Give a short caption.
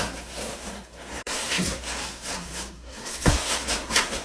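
Long cardboard shipping box being slid, opened and emptied: repeated irregular scraping and rubbing of cardboard.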